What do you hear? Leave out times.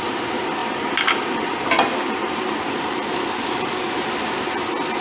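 Steady hiss with a faint hum, broken by a few brief clicks and knocks.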